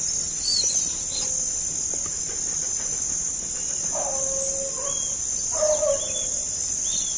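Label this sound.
hound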